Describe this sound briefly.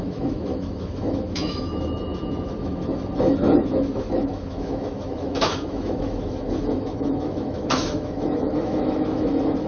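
Electric railcar ABe 4/4 641 running on the track, heard from its driving cab.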